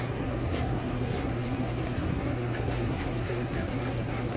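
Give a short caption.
Steady hum of an electric fan.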